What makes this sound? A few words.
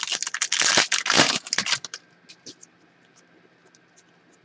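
card pack wrapper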